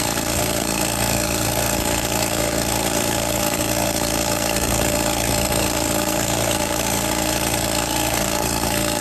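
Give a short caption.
Detroit-badged Deutz diesel engine running loud and flat out at a steady, unchanging speed, being deliberately run to destruction in a runaway.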